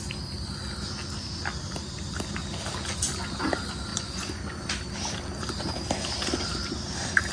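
Shetland sheepdog licking and smacking its lips as it takes liquid from a syringe: faint, scattered small clicks over a steady low hum.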